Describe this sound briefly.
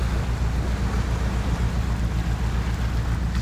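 Wind buffeting the microphone in a steady low rumble, over waves washing against rocks on a flooding tide.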